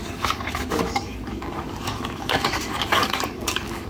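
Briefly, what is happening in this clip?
Cardboard toy box being pulled open by hand: flaps and the inner insert scraping and rustling.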